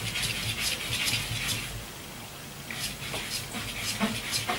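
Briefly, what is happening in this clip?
A cat lapping water from a bowl.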